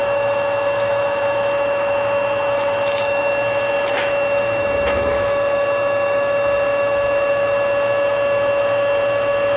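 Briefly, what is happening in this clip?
Steady electrical hum: one strong even tone with fainter higher tones above it, with a few faint ticks here and there.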